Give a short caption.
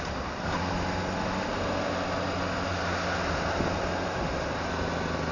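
Sport motorcycle engine running under way at riding speed, with wind rush.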